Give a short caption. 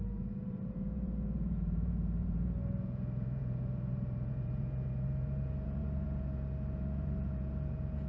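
Porsche 930's air-cooled turbocharged flat-six running at raised revs.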